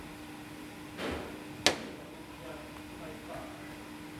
Young Rui Zhen 舊永瑞珍 - Kneading the dough
Baker kneading the dough. 師傅包揉麵團